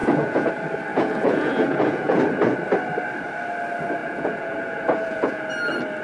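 Running noise inside a JR East E233-series electric motor car as it slows: irregular clacks of the wheels over rail joints that grow fewer and quieter, and a thin electric whine from the traction drive falling slowly in pitch under braking.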